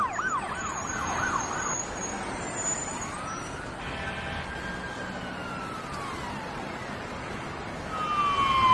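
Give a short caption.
Emergency vehicle sirens: a slow falling wail.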